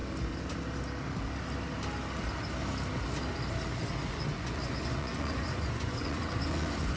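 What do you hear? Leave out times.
Several ATV engines running steadily as a line of quad bikes rides along a dirt track.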